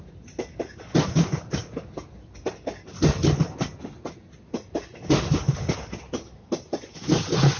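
Intermodal freight cars rolling past, their steel wheels clacking over a rail crossover, with loud clusters of hits about every two seconds as each set of trucks crosses it. The owner blames the noise on a slight bow in the rail at the crossover.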